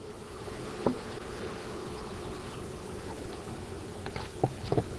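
A honeybee colony buzzing steadily over an open hive, with a few short light knocks as the wooden inner cover is handled: one early on and two close together near the end.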